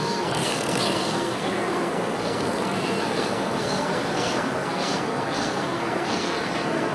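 Steady city traffic noise, with birds chirping in short repeated notes over it, the chirps coming more often in the second half.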